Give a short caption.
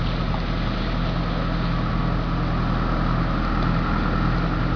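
A zebu heifer with its head caught in a tree fork mooing.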